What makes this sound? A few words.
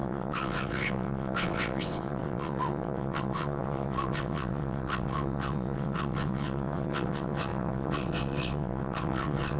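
breathing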